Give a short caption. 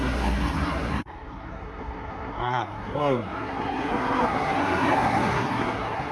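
Cars driving slowly past one after another, engines running, with people talking in the background.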